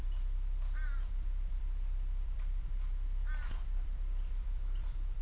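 A squirrel calling with short, harsh barks a couple of seconds apart, three in all, with faint high chips between them.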